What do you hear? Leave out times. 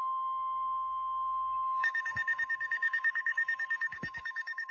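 Emergency alert on a weather radio.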